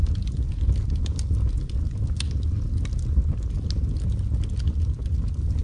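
Wood logs burning in a fireplace: a steady low rumble of the flames with scattered sharp crackles and pops from the wood.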